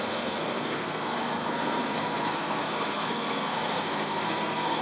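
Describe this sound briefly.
CAT 352F hydraulic excavator's diesel engine running steadily at close range as the machine digs, a constant heavy-machinery noise without pauses.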